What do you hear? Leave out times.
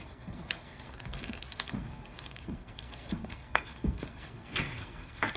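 Irregular light clicks, taps and rustles of cardstock and craft items being handled on a wooden table.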